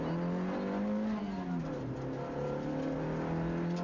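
Rally car's engine heard from inside the cabin, pulling hard with its pitch rising. About one and a half seconds in, the pitch falls sharply, then the engine pulls up again and runs on at a steady high pitch.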